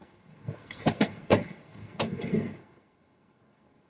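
Handling noise as a large crochet blanket is lifted and held up: a few soft knocks and rustles over the first three seconds.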